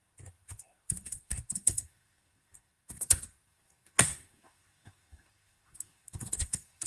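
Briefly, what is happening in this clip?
Computer keyboard typing: several bursts of quick keystrokes separated by short pauses, with a few single louder strokes.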